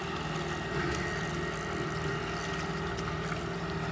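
An engine idling steadily: a low, even hum with a few held tones.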